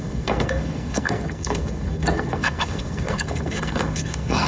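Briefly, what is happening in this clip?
A few faint, light clicks and taps, scattered and irregular, as a hand handles the oil filter cover and bolts on the quad's engine casing, over a low steady hum.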